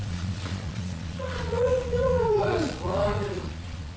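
A person's voice: one long, drawn-out call that holds its pitch with a slight waver and then falls away, followed by a shorter call that rises and falls.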